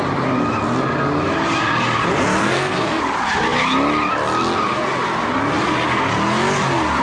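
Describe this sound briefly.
Dodge Charger doing donuts.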